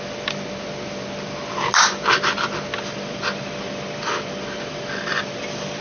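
A single sharp finger snap about two seconds in, followed by a few faint clicks and taps as the small glitter-covered tube prop is handled and changed into a little house.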